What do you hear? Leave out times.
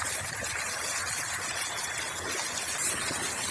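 Water splashing and churning steadily as a dense crowd of farmed fish thrashes at the pond's surface.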